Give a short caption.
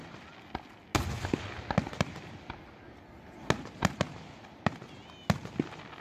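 Aerial fireworks shells bursting in irregular quick succession: about a dozen sharp bangs.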